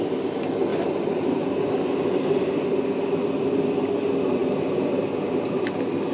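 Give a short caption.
Steady rumble of a moving passenger train, heard from inside the carriage, with scattered light clicks and ticks.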